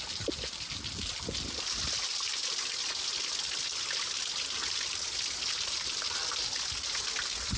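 Small waterfall splashing and spattering onto rocks, a steady hissing patter of falling water that grows louder about two seconds in.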